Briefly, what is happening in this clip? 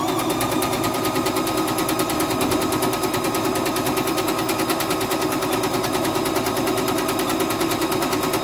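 CNY E960 computerised sewing and embroidery machine in sewing mode, stitching a decorative pattern at a fast, steady rate.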